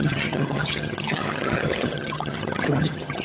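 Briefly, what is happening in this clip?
Kayak paddling strokes: a narrow wooden paddle dipping into and pulling through calm lake water beside a skin-on-frame kayak, with irregular splashes and drips.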